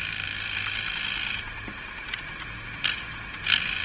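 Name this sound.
clock mechanism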